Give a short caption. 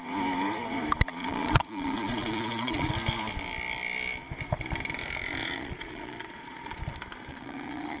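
Vintage motocross bike's engine heard from its handlebar-mounted camera, the revs rising and falling as it is ridden over a rough dirt track. Knocks from the bumps run throughout.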